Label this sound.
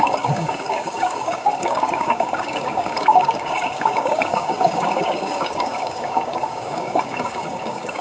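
scuba bubbles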